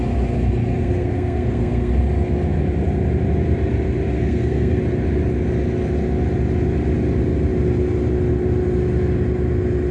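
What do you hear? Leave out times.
A drag-prepped pickup truck's engine rumbles loudly and steadily at the starting line.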